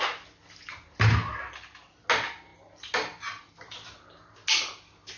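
Tableware being handled on a glass-topped table, with plastic water bottles, a drinking glass and a spoon in a bowl of garri. There is a dull thud just over a second in, then four or five sharp clinks and crackles spaced through the rest.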